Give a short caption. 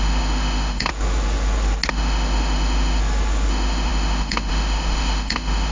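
Computer mouse button clicking, about a dozen single clicks at uneven intervals, over a steady low electrical hum.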